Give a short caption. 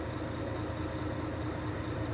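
Steady mechanical hum of running machinery.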